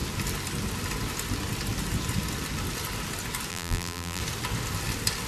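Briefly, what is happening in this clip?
Steady rain falling during a thunderstorm.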